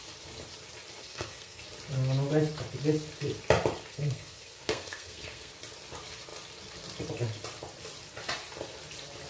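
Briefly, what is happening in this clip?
Pieces of milkfish (bangus) frying in a pan: a steady sizzling hiss with scattered crackles and pops.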